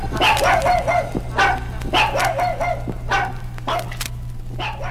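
Dog barking in short repeated bursts, growing quieter as the track fades out, over a low steady hum.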